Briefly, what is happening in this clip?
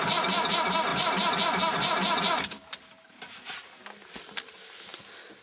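Massey Ferguson 590 Turbo tractor's diesel engine running after a cold start, heard from inside the cab with a steady pulsing beat.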